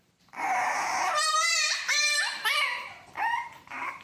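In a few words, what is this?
dog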